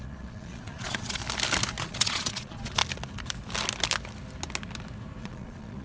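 Plastic bag of frozen vegetables crinkling as it is handled and turned over. The crinkling starts about half a second in, runs with sharp crackles for about three seconds, and ends with a few last clicks near five seconds, over a steady low hum.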